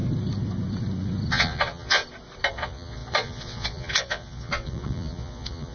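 Needle-nose pliers working a small steel spring onto the dump-release bar: a soft handling rustle, then about six sharp metal clicks and clinks spaced roughly half a second to a second apart as the spring's hook catches and slips.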